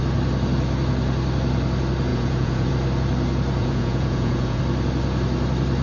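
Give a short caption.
MAN CLA 26.280 concrete mixer truck's six-cylinder diesel running steadily with the truck standing still and its mixer drum turning.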